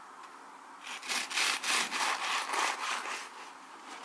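Serrated bread knife sawing back and forth through a baked coffee bun and its coffee-cookie topping, about three strokes a second. It starts about a second in and fades near the end.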